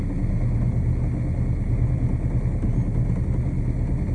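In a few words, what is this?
boat engine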